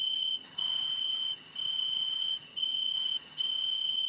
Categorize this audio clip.
Soundscapes > Nature